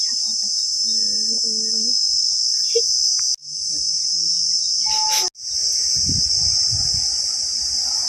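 Steady, high-pitched chorus of crickets shrilling without pause, cutting off abruptly for a moment twice.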